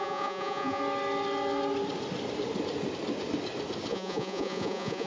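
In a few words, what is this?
train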